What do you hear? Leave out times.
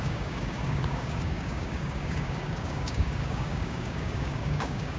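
Steady rainfall pattering on an umbrella overhead, with scattered drop taps. A low, steady rumble of city street traffic runs underneath.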